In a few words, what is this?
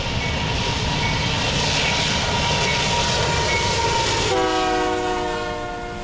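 train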